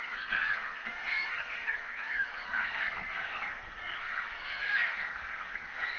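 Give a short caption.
A large flock of geese calling in flight, many honks overlapping without a break.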